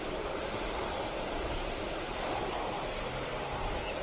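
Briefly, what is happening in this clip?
Steady wind noise on the microphone in the open air, with a few faint ticks.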